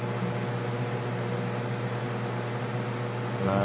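Steady low machine hum with a light hiss, like a running room fan or air conditioner. A man's voice speaks one short word near the end.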